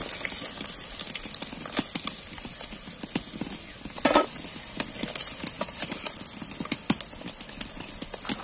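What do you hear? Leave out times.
Shol fish steaks frying in oil in an aluminium kadai with a steady high sizzle, while a metal spatula clicks and scrapes irregularly against the pan as the pieces are turned and lifted out.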